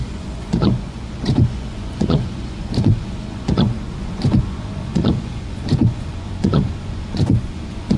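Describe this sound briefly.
Car windshield wipers sweeping across a rain-wet windshield, heard from inside the car.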